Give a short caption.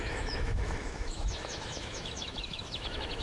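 A small songbird singing: two phrases of quick, high, descending notes.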